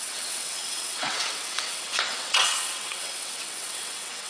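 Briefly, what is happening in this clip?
Scattered metal clicks and knocks of a long-handled wrench and socket being fitted to and turned on the cylinder-head bolts of a Scania V8 diesel engine.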